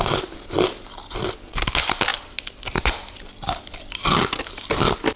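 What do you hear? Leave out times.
Freezer frost chunks being bitten and chewed close to the microphone: an irregular run of crunches, chalky and crumbly, with a few louder bites standing out.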